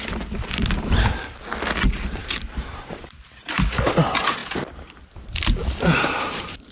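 Dead wood being snapped and gathered, with crunching footsteps: a handful of sharp cracks come at irregular intervals among scuffing and rustling.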